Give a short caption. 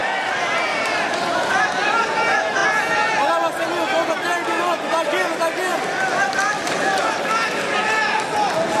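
A crowd of spectators shouting and calling out over one another: a steady din of many overlapping voices.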